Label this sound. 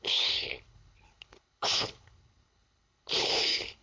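huffs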